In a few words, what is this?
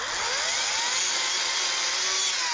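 chainsaw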